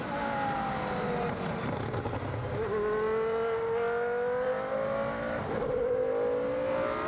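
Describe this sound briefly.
Formula 1 car's V10 engine at high revs.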